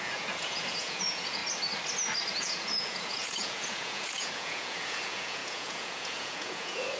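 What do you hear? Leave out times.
Small birds chirping.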